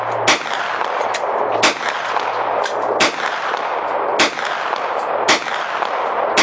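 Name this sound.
carbine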